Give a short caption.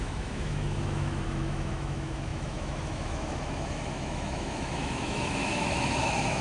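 Road traffic: cars and motorcycles driving past.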